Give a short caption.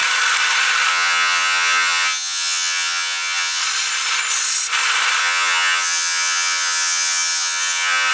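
A bandsaw running, its blade cutting through a thin piece of wood.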